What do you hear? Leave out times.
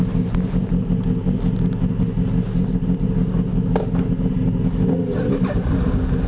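Motorcycle engines idling steadily at close range.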